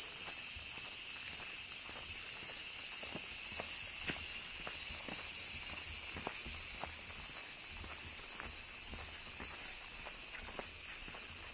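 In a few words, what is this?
cicadas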